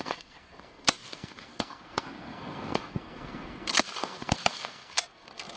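Duck hunters' shotguns firing all around a marsh: about a dozen shots in an irregular volley, some close and loud, others fainter and farther off, the loudest cluster in the second half.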